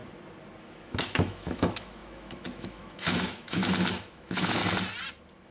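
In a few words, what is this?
handling noise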